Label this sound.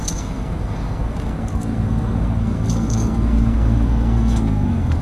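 vehicle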